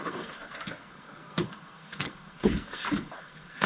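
A few separate sharp knocks and clicks of a board and a cordless drill being handled against wooden stud framing, the loudest about two and a half seconds in.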